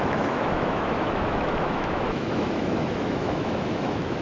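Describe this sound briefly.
Ocean surf washing onto a sandy beach, a steady rush of noise. It jumps in level at several cuts.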